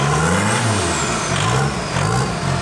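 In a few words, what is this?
diesel engine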